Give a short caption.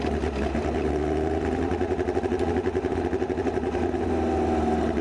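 Midget race car's engine heard from an onboard camera in the cockpit.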